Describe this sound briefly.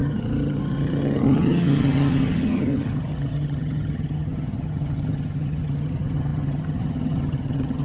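Dirt bike engine running while riding, its note rising and falling with the throttle.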